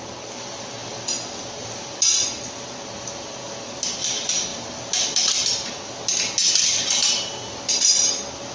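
Steel bars clinking and clattering against one another and against metal as they are handled, in several bursts, over a steady workshop machine hum. Near the end the hum changes to a different, airier blowing sound.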